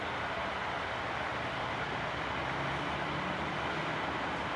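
Steady freeway traffic noise, vehicles passing in a continuous wash of tyre and engine sound, with a low engine hum underneath.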